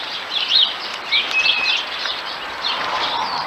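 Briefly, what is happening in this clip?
Small songbirds chirping and twittering in many short calls over outdoor background noise.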